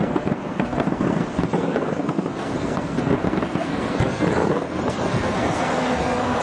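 Aerial fireworks shells bursting in a rapid, continuous run of bangs and crackles, one on top of another.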